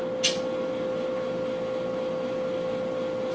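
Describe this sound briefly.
A bird chirping: about five short calls that fall in pitch, mostly in pairs.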